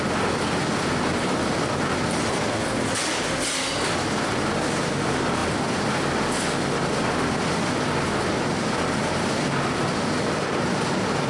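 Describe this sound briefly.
Large power squaring shear running after being switched on.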